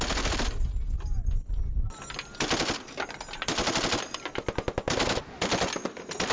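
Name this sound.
machine gun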